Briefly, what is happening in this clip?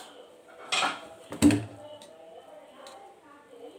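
A spoon stirring rice in a metal pressure cooker pot, knocking and scraping against the sides in irregular clinks.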